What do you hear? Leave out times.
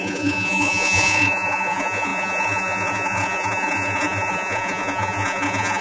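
Vacuum cleaner motor running steadily, pulling air and dust through a homemade two-container cyclone separator, with a constant hum and air rush.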